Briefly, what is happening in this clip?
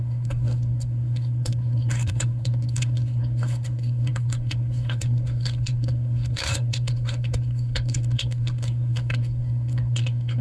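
LEGO plastic bricks being handled and pressed together.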